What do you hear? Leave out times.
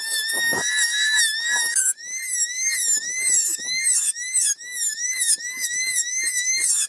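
A steady low hum with faint hiss and a few light knocks.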